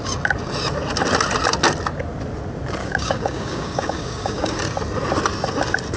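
WPL 1:12 military 4x4 RC truck's small electric motor and gear drivetrain running in uneven spurts as it crawls over rock, with many irregular clicks and ticks.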